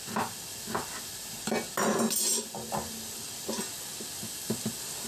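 Kitchen knife chopping raw pork on a wooden cutting board: a run of sharp knocks, a louder scrape about two seconds in, then a few softer knocks. A pan of pork sizzles faintly underneath.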